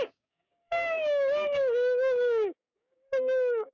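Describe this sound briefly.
Long howling calls in four drawn-out stretches, separated by silences.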